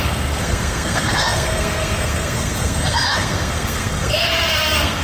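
Goats bleating: two short bleats, then a longer bleat near the end.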